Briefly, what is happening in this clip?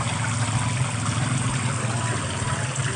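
Water spraying from a hose nozzle and splashing steadily into a fish tank, with a steady low hum underneath.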